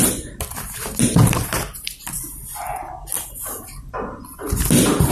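Handling noise: a few faint, sharp clicks and short rustles as the paper on a clipboard is moved about, the sharpest click near the end.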